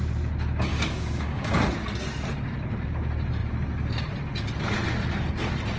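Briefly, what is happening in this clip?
Automated side-loader garbage truck at work: its diesel engine runs steadily while the hydraulic arm and carts make repeated clanks, creaks and thuds, with short hissing bursts scattered through.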